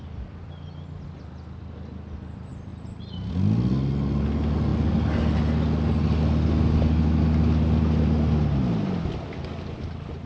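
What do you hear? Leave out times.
Narrowboat's diesel engine running at idle.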